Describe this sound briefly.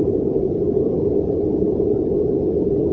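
Heavy rain falling steadily, a constant low rushing noise.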